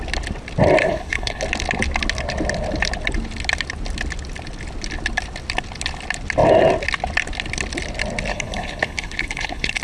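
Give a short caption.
Underwater ambience picked up through the camera housing: a dense, irregular crackle of small clicks.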